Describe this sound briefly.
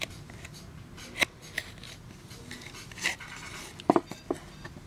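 Knife whittling wood: irregular sharp cuts and scrapes as shavings come off.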